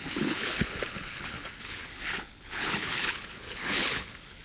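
Leaves and stems rustling and crackling in several bursts as someone pushes through dense undergrowth, with one sharp snap about a second in.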